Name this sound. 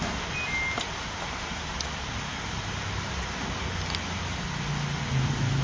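engine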